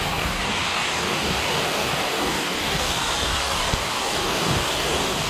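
Véu da Noiva waterfall up close: a tall fall of water pouring down a rock face in a loud, steady rush, with some low buffeting on the microphone.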